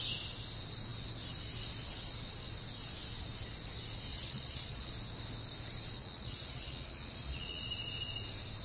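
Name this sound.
insects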